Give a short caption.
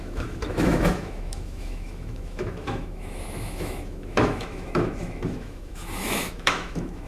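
Outer window belt seal being worked onto the top edge of a pickup truck door by hand, pushed down onto the door skin. It makes scattered knocks, clicks and rubbing.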